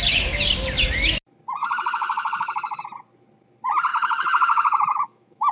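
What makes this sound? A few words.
birds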